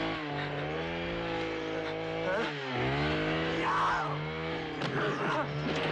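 Chainsaw engine running and revving, its pitch sagging and climbing back several times, with a few short, harsh higher bursts over it about three and a half and five seconds in.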